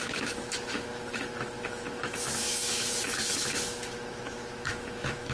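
Hands working a sticky herb-and-molasses dough on a plastic lid: scattered light taps and clicks of fingers against the plastic, with a soft hissing rustle for about a second and a half midway.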